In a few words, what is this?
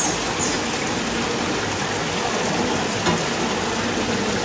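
running water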